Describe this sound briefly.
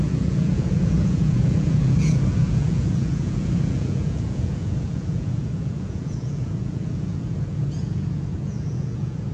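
Steady low outdoor rumble, like wind on the microphone.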